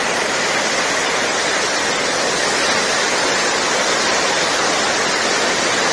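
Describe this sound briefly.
Fast-flowing muddy floodwater rushing in a steady, loud torrent.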